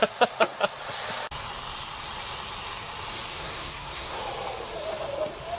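Steady hiss of stew simmering in a cast-iron pot on a gas grill, after a quick run of short sharp sounds at the start.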